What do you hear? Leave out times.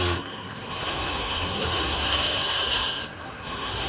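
Hand turning tool cutting into a spinning wooden blank on a lathe, peeling off shavings.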